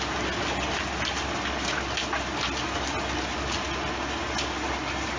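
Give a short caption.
Antonio Carraro TRX 9900 tractor's diesel engine running steadily under load while its rear rotary tiller churns the soil.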